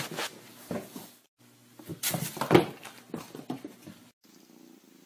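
A cat attacking makes a run of sudden scuffling noises, loudest about two and a half seconds in. About four seconds in this cuts off, and a tabby kitten starts purring softly with a steady, pulsing rumble.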